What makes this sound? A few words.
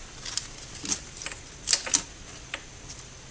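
engine parts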